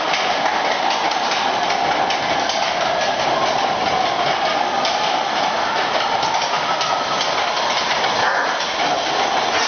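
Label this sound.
roller coaster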